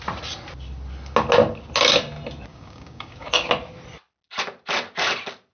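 Scattered clicks and knocks of PEX tubing and plastic plumbing fittings being handled and pushed into place, the loudest knock about one and a half seconds in. In the last second and a half the sound cuts out, apart from a few faint clicks.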